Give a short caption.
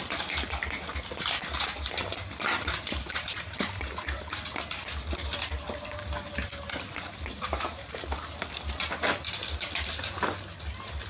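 Puppies and adult dogs eating together from food bowls: many rapid, overlapping mouth clicks and smacks.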